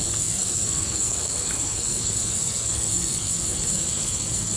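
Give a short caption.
Steady chorus of insects trilling, a continuous high-pitched buzz with a fine pulsing texture.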